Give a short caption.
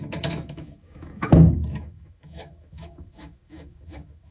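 Clicks, knocks and light clinks of hands working a chrome bidet T-valve and braided supply-line fitting under a toilet tank.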